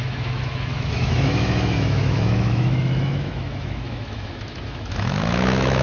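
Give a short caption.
Classic and custom cars driving slowly past one after another, their engines running steadily.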